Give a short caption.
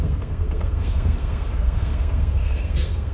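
Low, steady rumble of a city bus's engine and tyres heard from inside the passenger cabin, with scattered rattles and knocks from the bodywork.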